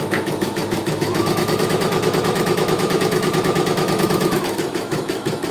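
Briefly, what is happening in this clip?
CNY E900 computerized embroidery machine stitching out a design, the needle running in a rapid, steady rhythm.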